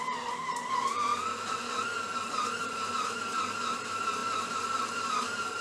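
Electric stand mixer's motor whining steadily as it kneads bread dough; its pitch rises a step about a second in, then holds.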